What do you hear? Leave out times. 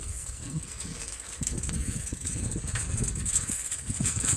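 Handling and movement noise on a handheld phone microphone outdoors.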